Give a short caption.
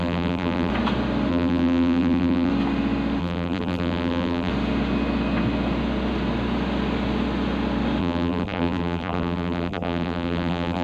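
Excavator's diesel engine running steadily, heard from inside the operator's cab, its tone shifting now and then as the hydraulics work.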